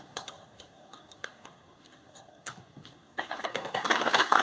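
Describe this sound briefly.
Paper rustling and light tapping as paper cut-outs are handled and pressed onto a paper picture.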